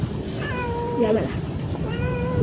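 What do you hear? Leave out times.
Kittens meowing: three short meows, the first wavering in pitch, the next two held at a steady pitch.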